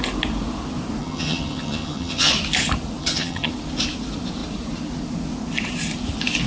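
Hot glue gun being squeezed to lay a bead of melted glue: faint, scattered small clicks and crackles.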